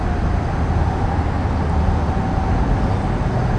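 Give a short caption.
Steady low outdoor rumble.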